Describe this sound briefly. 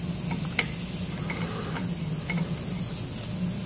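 A few faint clicks and taps as seal rings are handled and seated on a pump's piston rod, over a steady hiss and a low hum.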